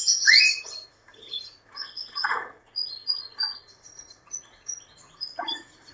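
Gloster canaries chirping and twittering: a string of short, high notes, loudest in a burst about half a second in, then quieter scattered chirps.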